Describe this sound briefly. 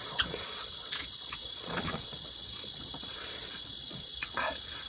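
Steady high-pitched chorus of night insects, likely crickets, chirring without pause, with a few short smacks and clicks from eating by hand.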